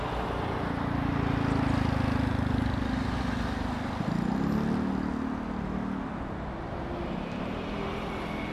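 City street traffic: cars passing, with engine sound swelling about a second in and another engine rising in pitch about four seconds in.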